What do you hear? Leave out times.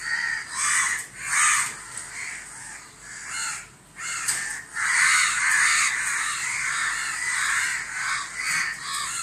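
A flock of house crows cawing, many harsh overlapping caws almost without pause, as they mob a barn owl.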